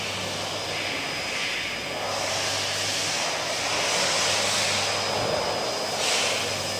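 A power tool running steadily with a rushing, airy hiss that swells and fades every couple of seconds, over a low hum.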